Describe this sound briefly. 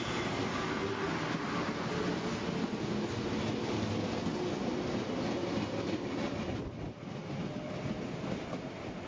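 A 413 series electric train pulling away from the station: the motor whine rises steadily in pitch as it accelerates, over the rumble of wheels on the rails.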